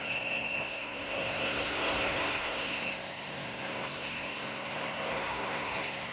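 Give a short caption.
Art-Tech Falcon 400 CCPM electric RC helicopter in flight: a high motor and gear whine over the rotor noise, its pitch gliding up and down as it manoeuvres.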